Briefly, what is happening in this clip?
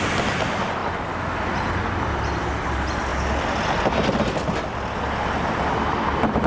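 Vehicles running close by: a loud steady rumble.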